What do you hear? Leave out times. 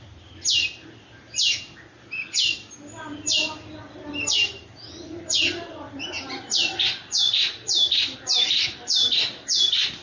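Long-tailed shrike (cendet) calling.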